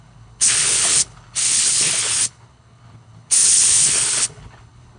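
Air-powered gravity-feed paint spray gun triggered in three bursts of about a second each, each a loud steady hiss of compressed air and paint that cuts off sharply.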